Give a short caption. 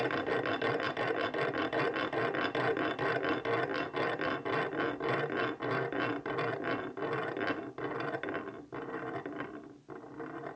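The pair of meshing steel crank gears of a rhombic Stirling engine, with brass counterweights, spinning freely in the open aluminium crankcase and coasting down.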